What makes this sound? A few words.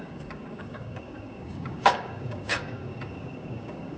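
clock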